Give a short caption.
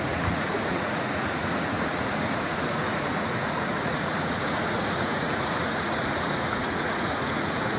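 A river in flood, its muddy water rushing and churning over rapids: a steady, unbroken rush of fast water that does not change throughout.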